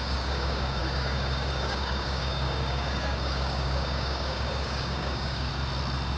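Fire engines running steadily while pumping water streams onto the fire: an even mechanical drone with a constant hiss over it.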